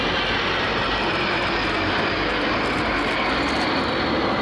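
Formation of CASA C-101 Aviojet jet trainers flying past, their turbofan engines making a steady, dense rush of jet noise.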